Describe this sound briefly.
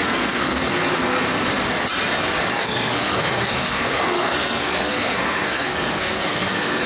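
Coconut shell charcoal briquettes burning in a stove burner: a steady rushing hiss, with a few sharp clicks scattered through it.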